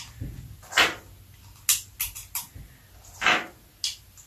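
Brass-cased 9mm cartridges being pressed one by one into a pistol magazine by hand: a handful of faint, separate clicks and short scrapes as each round slides under the magazine lips.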